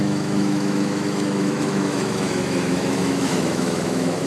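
Walk-behind lawn mower engine running steadily while cutting long, overgrown grass.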